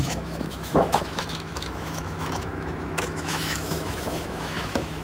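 A picture book being opened and its first pages turned by hand: faint paper rustling with a few soft clicks and taps.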